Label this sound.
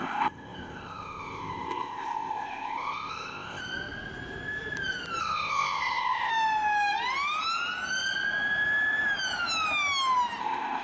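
police siren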